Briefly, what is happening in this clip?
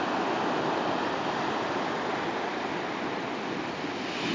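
Atlantic surf breaking on a sandy beach and washing up the shore: a continuous rushing wash.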